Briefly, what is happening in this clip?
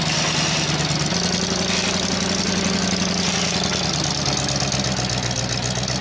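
GAZ-66 truck's engine running under load as the truck crawls through bog mud on arch tyres, its revs rising and falling.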